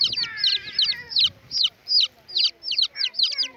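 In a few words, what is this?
chick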